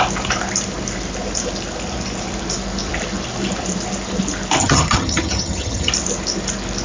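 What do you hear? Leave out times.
Whole fish frying in hot oil in a karahi: steady sizzling with scattered crackles and pops.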